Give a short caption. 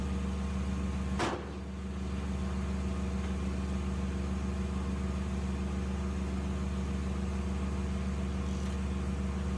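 The engine powering a Foley Belsaw M-14 circle sawmill runs at a steady speed.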